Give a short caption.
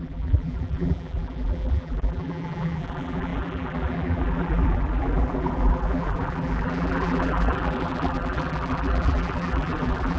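City street traffic: cars passing by in a steady rumble.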